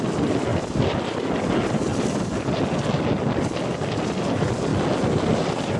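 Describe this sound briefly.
Strong storm wind buffeting the microphone over the steady rush of heavy surf breaking against and washing over a stone harbour breakwater.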